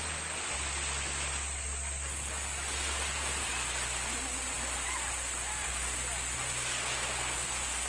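Small waves breaking and washing over a shallow reef flat at the shoreline: a steady wash of surf that swells slightly twice.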